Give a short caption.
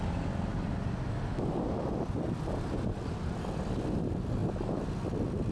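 City road traffic heard from a moving bicycle: cars and motorcycles running close by over a steady low rumble of wind on the microphone.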